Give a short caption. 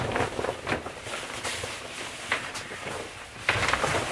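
Fabric and pattern paper being handled.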